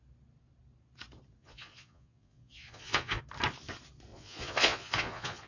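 Handling noise from a picture book and the camera being moved: a near-silent start with a few faint clicks, then a quick run of rustling, crinkling scrapes and rubs from about three seconds in until just before the end.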